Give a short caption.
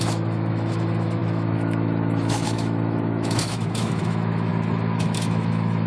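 The naturally aspirated two-rotor 13B rotary engine of a 1987 Mazda RX-7 with headers and straight pipes, heard from inside the cabin while cruising at steady speed. Its note holds steady.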